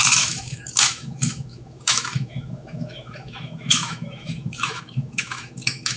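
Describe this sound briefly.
Close-up eating sounds: biting and chewing crispy KFC fried chicken, with sharp, irregular crunches of the breaded skin.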